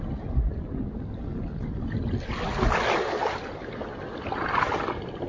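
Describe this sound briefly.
Wind buffeting the microphone over shallow seawater washing.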